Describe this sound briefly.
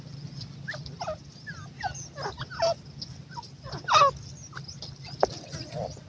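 Francolins calling.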